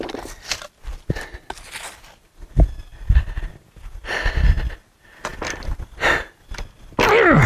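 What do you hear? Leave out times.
Footsteps on leaf litter, scuffs and scattered knocks of a hand-held log lever against wood as a heavy oak log is pried off a plank skid, with a man's hard breathing.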